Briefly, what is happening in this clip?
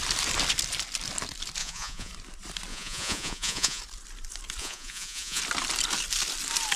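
Irregular crunching and crackling.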